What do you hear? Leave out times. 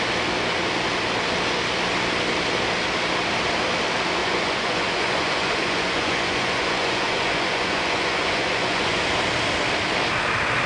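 Steady drone of an airplane in flight, engine and rushing air heard together as an even noise with a low hum.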